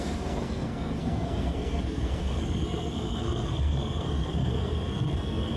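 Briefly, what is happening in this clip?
Alstom Movia R151 electric metro train pulling away from the platform: wheels rumbling on the rails, growing louder as it gathers speed.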